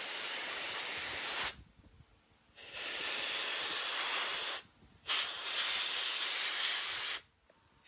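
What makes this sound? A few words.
sandblaster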